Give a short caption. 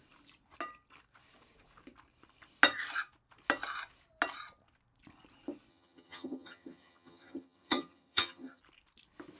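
A metal utensil clinking and scraping against a plate of fried rice as it is being eaten.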